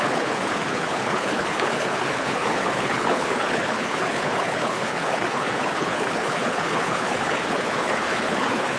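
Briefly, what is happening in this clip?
Steady rush of a trout stream's flowing water and falls, with no other sound standing out.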